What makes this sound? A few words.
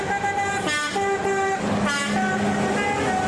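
bus horn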